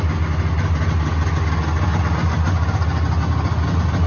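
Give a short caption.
Polaris XCR 800 snowmobile's three-cylinder two-stroke engine running at a steady idle just after starting.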